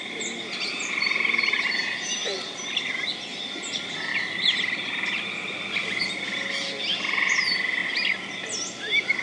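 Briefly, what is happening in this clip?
Spring frog chorus in a marsh, with spring peepers and gray treefrogs among the callers: many short, high peeps and chirps overlapping without a break.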